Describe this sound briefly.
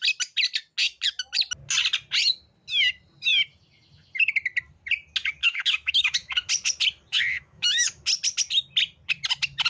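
Long-tailed shrike (cendet) singing.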